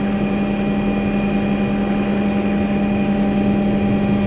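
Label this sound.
helicopter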